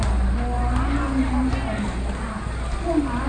Sanmin Senior High School, District, New Taipei City - Regional carnival
Fair, Selling a variety of food and games area, Binaural recordings, Sony PCM D50 + Soundman OKM II